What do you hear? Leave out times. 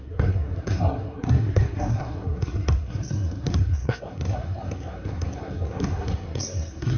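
A basketball dribbled on a hardwood gym floor, a run of bounces at an uneven pace.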